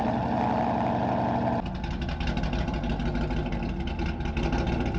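Supercharged Coyote 5.0 V8 idling through its exhaust with the fuel pump unplugged, running on the fuel left in the lines so the system can be run dry. About one and a half seconds in, the sound turns deeper and more pulsing.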